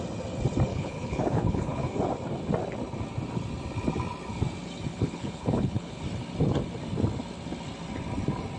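JCB 3DX backhoe loader's diesel engine running under load while the backhoe works, with irregular knocks and thuds as the bucket swings and dumps soil into a tractor trolley.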